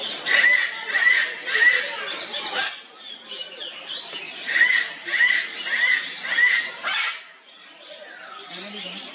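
Sun conures squawking and chattering, with a repeated call of four clear notes about half a second in and again about four and a half seconds in. The calls ease off briefly near the end.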